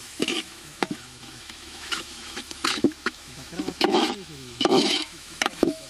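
A ladle stirring and mashing thick onion-tomato masala gravy in a pot, knocking and scraping against the pot in irregular clacks over a light sizzle. Twice near the middle, a short vocal sound rises over it.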